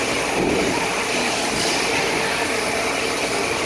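Indoor ice rink ambience: a steady wash of noise with faint indistinct voices, and a brief louder sound about half a second in.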